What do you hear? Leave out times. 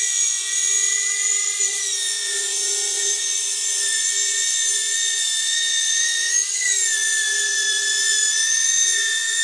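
Palm router running at high speed with a high whine.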